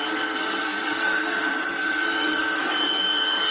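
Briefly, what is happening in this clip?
Magtek angle grinder, rated 12,000 RPM, driving a snail-shell blower adapter in suction mode, running with a steady high whine as it sucks sawdust up its pipe.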